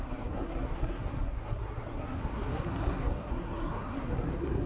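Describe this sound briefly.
Road and traffic noise from a Yamaha XMAX 300 scooter riding through town traffic.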